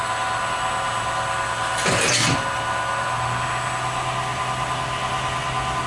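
Steady mechanical hum of running machinery, with one loud, sudden clunk about one and a half seconds in.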